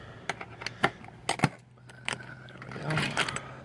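Keys jangling and a series of sharp metallic clicks as a key works a camper door's knob lock and the door is opened.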